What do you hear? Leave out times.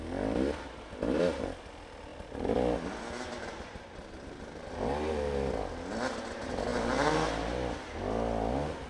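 Two-stroke dirt bike engine revved in short, uneven bursts as it climbs slowly over rocks, the pitch rising and falling with each blip of the throttle and dropping back lower between bursts.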